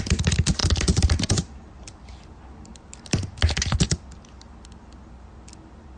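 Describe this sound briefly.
Computer keyboard being typed on: quick runs of keystrokes broken by short pauses.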